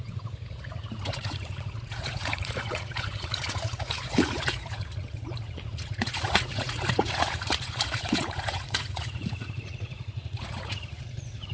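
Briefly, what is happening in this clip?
Hands splashing and sloshing in shallow muddy water while groping through the mud for fish, in irregular bouts with short pauses between, over a steady low hum.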